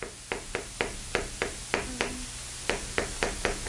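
Chalk striking a chalkboard as someone writes: a quick, irregular run of sharp taps, about five a second.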